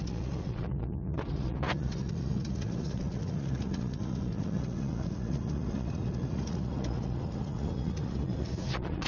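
Steady road and engine noise of a car driving along a highway, heard from inside the cabin, with a few brief sharp clicks now and then.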